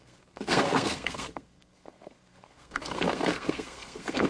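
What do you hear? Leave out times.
Groceries being packed into shopping bags: the bags rustle and crinkle in irregular bursts as items go in, with short pauses between.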